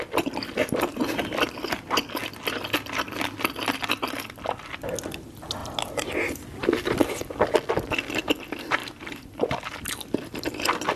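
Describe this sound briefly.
Close-miked mouth sounds of a person eating soup dumplings: biting and chewing the soft wrappers, with wet smacking and many sharp clicks.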